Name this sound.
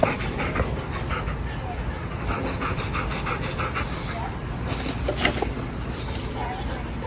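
dog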